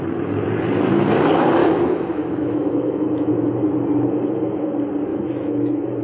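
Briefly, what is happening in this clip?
A car driving past on the street.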